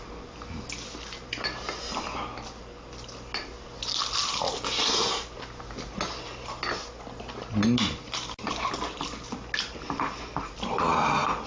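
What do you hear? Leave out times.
Chopsticks and a spoon clicking and scraping against ceramic rice bowls and plates during a meal, with many small clicks throughout.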